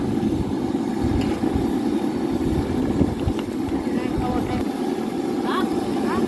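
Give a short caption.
Egg cooking on a large iron street-food griddle over a steady low rumbling noise.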